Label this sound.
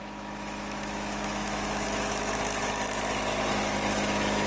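air compressor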